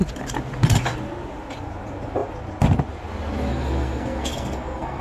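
Hand rivet gun being squeezed to set a blind rivet in an aluminium screen-frame piece: a few sharp metallic clicks about a second in and a louder snap near three seconds. A steady low rumble runs underneath.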